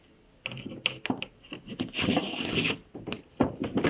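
A picture card being pulled out through the slot of a wooden kamishibai theatre frame. A few knocks, then card scraping and rubbing against the wood, loudest for about a second in the middle.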